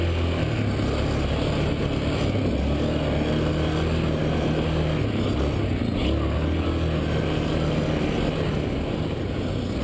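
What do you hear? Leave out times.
Yamaha Grizzly 450 ATV's single-cylinder four-stroke engine running under way on a dirt trail, its pitch rising and falling again and again as the throttle is opened and eased off.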